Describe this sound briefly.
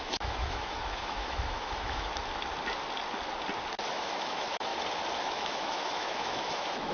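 A shallow river running steadily over stones, a continuous rushing noise.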